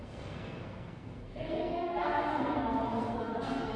Field recording in Navab bath house. A part of my project in the sonic explorers project.
استان تهران, ایران, 10 October 2019, 15:00